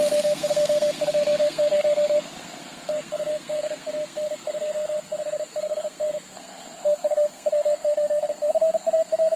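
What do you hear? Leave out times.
Morse code (CW) signals in a Mountain Topper MTR4B transceiver's audio: rapid on-off keyed tones near one pitch, with a few stations at slightly different pitches, over noisy band static. They are CWT contest exchanges of callsigns, names and member numbers.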